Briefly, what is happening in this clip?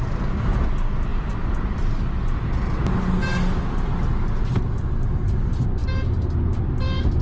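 Steady road and engine noise inside the cabin of a Hyundai i20 petrol hatchback cruising on a highway.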